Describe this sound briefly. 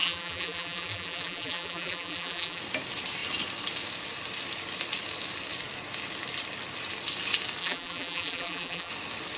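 Brown sauce sizzling and bubbling in a frying pan as fried tempura pieces are turned in it with chopsticks.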